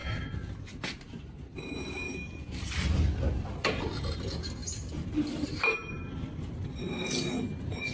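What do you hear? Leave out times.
Iron weight plates clinking against each other and the steel frame of a weight bench as they are stacked onto its plate-holder pegs.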